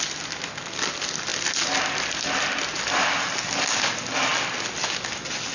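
Plastic courier mailer crinkling and tearing as it is pulled open by hand, with a sharp crackle about four seconds in.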